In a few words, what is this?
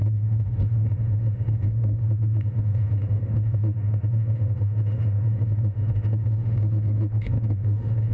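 bicycle road noise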